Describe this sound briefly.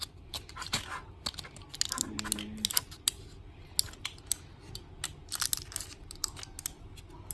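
A thin foil blind-pack wrapper being peeled and torn open by hand.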